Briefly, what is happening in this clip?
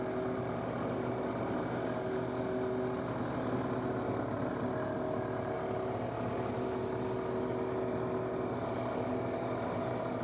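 Abrasive sectioning saw with a resin-bonded aluminum oxide cut-off wheel grinding through a 1045 steel specimen under coolant spray. It is a loud, steady running sound with several held tones.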